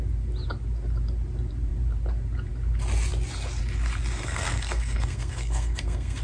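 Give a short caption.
Close-miked chewing of a crispy hand-breaded chicken and waffle sandwich.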